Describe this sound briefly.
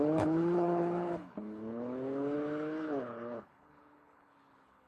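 BMW M3 G80's twin-turbo 3.0-litre S58 straight-six through a Milltek exhaust, revved hard up and down again and again with a few sharp cracks, while the rear tyres spin and smoke.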